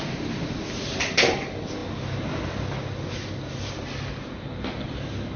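A single sharp knock or clack about a second in, over a low steady hum.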